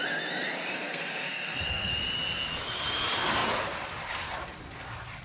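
Two DR10 RC drag cars with 7-turn modified motors launching at full throttle. Their electric motors and drivetrains give a high-pitched whine that climbs sharply at the launch and keeps rising as the cars accelerate, with tyre noise on asphalt. The sound cuts off suddenly near the end.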